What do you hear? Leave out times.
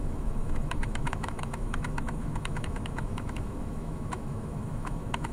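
Computer keyboard keys being pressed to move through a text-mode installer menu.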